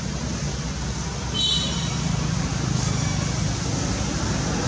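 Steady outdoor background rumble with hiss. One brief, high-pitched chirp or squeak comes about one and a half seconds in.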